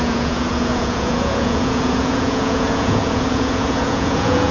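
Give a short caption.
Steady machine hum under an even hiss.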